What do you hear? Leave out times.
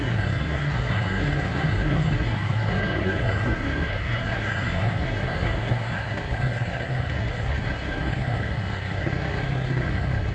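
Triumph Trident's three-cylinder engine running steadily under way on the road.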